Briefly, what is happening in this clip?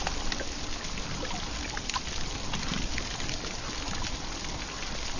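Underwater recording of a healthy reef.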